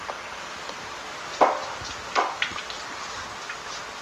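Silicone spatula folding thick pumpkin cake batter in a stainless steel mixing bowl: soft wet scraping with a few sharp knocks against the bowl, the two loudest about one and a half and two and a half seconds in, over a steady hiss.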